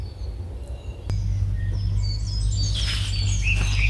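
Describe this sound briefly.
Several wild birds singing in woodland.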